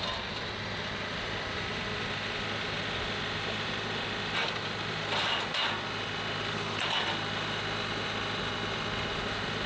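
John Deere 2038R compact tractor's three-cylinder diesel engine running steadily, with a few short knocks about halfway through as the loader grapple handles an oak log on the sawmill bed.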